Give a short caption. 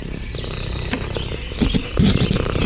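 Close-up of a domestic cat licking and chewing sliced meat, with many small wet mouth clicks and a low purr underneath.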